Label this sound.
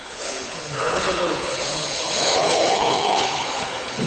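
signal tone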